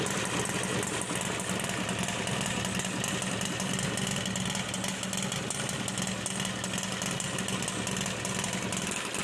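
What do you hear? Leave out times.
Harley-Davidson Sportster Roadster's air-cooled V-twin, built to 1275cc with a Hammer Performance kit, idling steadily through a Cobra El Diablo 2-into-1 exhaust.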